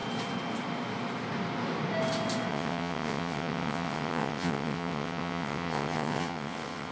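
Inside a Kintetsu train car standing at the platform before departure: a steady hum from the car's onboard equipment and air conditioning. Short knocks and clunks come through the middle, and a sharper thud near the end is followed by a quieter hum.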